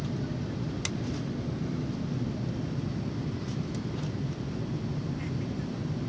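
Steady low rumble of a jet airliner in flight, engine and airflow noise heard inside the passenger cabin, with one faint click about half a second in.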